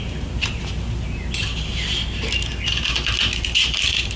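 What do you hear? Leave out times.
Scissors cutting through Camco non-slip grip tape, a gritty tape that cuts just like sandpaper.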